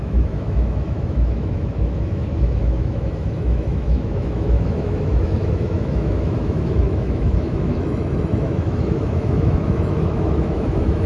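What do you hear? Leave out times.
Passenger train running on the rails.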